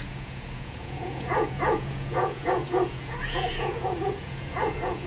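A small dog yipping in quick runs of short, high barks, several a second, starting about one and a half seconds in and coming again near the end.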